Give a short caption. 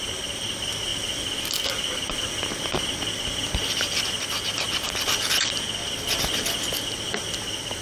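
Steady high chirring of insects, with a few scattered sharp clicks and knocks.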